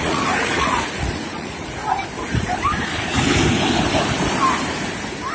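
Black Sea surf in a small storm: waves breaking and washing up the beach in a steady rushing noise that swells and eases.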